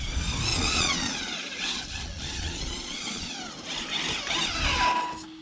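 The ZD Racing Pirates 3 RC car's 1900 kV brushless electric motor whining, its pitch rising and falling again and again as the car speeds up and slows. A rough rushing noise from the tyres runs underneath.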